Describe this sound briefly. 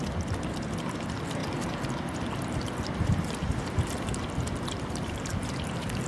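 Cats licking a sheet of ice on a water tank, small wet clicks of tongues on the ice over steady outdoor noise.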